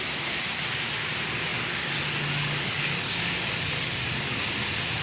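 Traffic passing on a wet road: a steady hiss of tyres on wet asphalt, with a motor's low hum swelling about two seconds in and easing off again.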